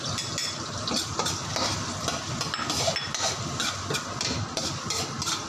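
Chopped onion and minced garlic sizzling in hot oil in a wok as they are sautéed, with a metal spoon scraping and clicking against the pan while stirring.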